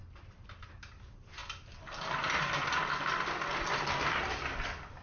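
Steel ATV lift jack being pulled across a concrete floor, metal rattling and scraping. A few light clicks come first, and the rattle grows loud about two seconds in and runs for about three seconds.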